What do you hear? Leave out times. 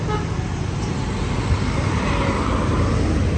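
Road traffic: cars and motorbikes running along a narrow road, with a steady engine hum.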